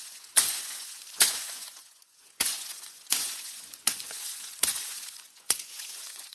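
Footsteps crunching through dry leaf litter, a slow, uneven step about once a second.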